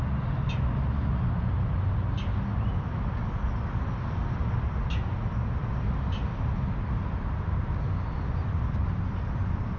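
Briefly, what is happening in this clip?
Steady low rumble of distant road traffic, with a few faint, scattered ticks.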